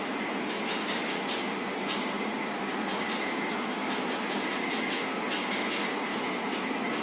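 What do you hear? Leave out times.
Steady running noise of a train, with a faint high whine and scattered light clicks.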